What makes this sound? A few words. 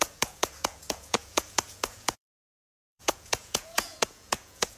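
tapping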